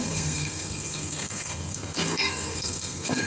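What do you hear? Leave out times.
Wire-mesh skimmer clinking and scraping against a metal kadai as thin yam chips are stirred and lifted in hot oil, over a steady sizzle of deep-frying.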